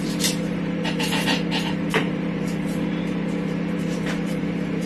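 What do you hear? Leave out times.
A steady low electrical appliance hum, with a few light clicks and taps of a small kitchen knife as garlic cloves are peeled and cut by hand.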